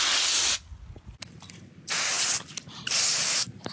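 Garden hose spray nozzle on its cone setting, spraying water onto boots: a steady hiss for about a second and a half, then it stops and comes back in several short squirts.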